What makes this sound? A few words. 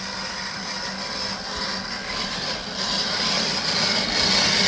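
RC car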